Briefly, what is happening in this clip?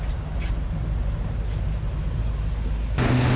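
Fishing boat's engine running at low speed with a low rumble.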